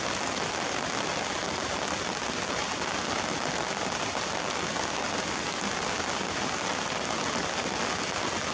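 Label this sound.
rain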